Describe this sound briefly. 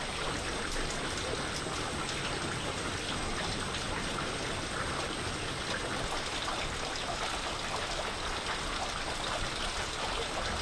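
Steady rain patter.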